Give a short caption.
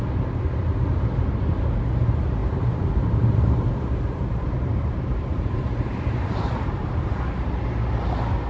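Steady low road and engine rumble of a car being driven, heard from inside the cabin.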